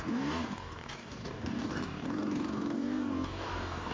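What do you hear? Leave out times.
Dirt bike engine heard from on the bike as it is ridden, its revs rising and falling over and over with throttle and gear changes.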